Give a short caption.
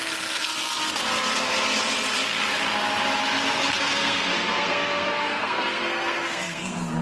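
GT3 race cars at racing speed, led by the Audi R8 LMS EVO II GT3's V10: engine notes rising and falling through gear changes as the cars pass.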